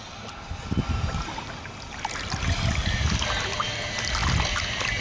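Splashing and sloshing of river water close to the microphone, with scattered small crackles and several low thumps of the camera being handled, loudest about four and a half seconds in.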